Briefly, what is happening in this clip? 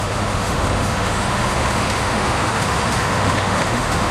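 Steam locomotive approaching under steam: a steady hissing rumble that grows slowly louder, with scattered faint ticks.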